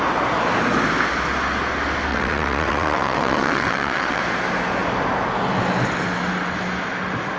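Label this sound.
traffic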